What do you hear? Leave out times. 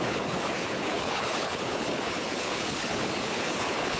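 Steady rush of sea water along the hull of an IMOCA 60 racing yacht sailing fast, with wind buffeting the microphone.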